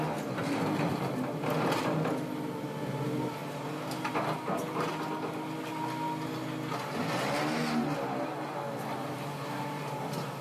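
Excavator engine and hydraulics running steadily while the machine works steel sheet piles with a clamp attachment. Short bursts of harsher noise come twice in the first half, and the machine's pitch sags and recovers about seven seconds in.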